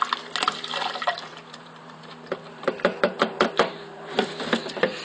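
Diesel exhaust fluid (DEF) being poured from a plastic bottle through a funnel, glugging as the bottle takes in air, with a quick run of glugs about two and a half seconds in.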